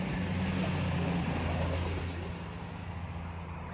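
Diesel train engine running with a steady low drone, gradually fading.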